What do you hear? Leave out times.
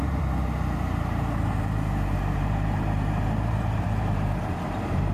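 Heavy diesel earthmoving machinery running steadily and loudly.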